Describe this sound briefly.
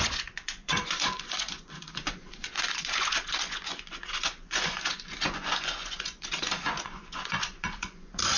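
A pie server scraping and crunching through a baked cheese-and-egg pie, with the baking paper lining the tin crinkling.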